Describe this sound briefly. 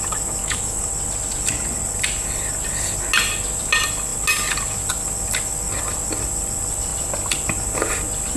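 Eating sounds.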